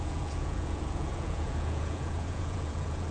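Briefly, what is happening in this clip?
Subaru Legacy B4 2.0i's flat-four boxer engine idling steadily, heard at the single exhaust tailpipe.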